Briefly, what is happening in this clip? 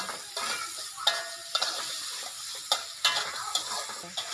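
Slotted metal spatula scraping and knocking against an aluminium wok as chicken innards are stir-fried, with a steady sizzle of frying underneath.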